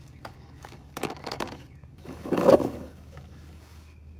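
Eggs being picked from a wood-shaving nest box and set into a wicker basket of eggs: light clicks and knocks of shell on shell and on wicker, with rustling. A single click comes about half a second in, a quick run of clicks a little after one second, and a louder rustling clatter shortly before three seconds.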